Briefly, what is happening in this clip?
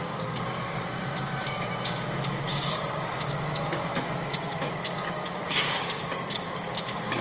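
Covered hopper cars rolling slowly past, with frequent clicks and clanks from the wheels and couplers. Under them runs the steady drone of a diesel locomotive engine.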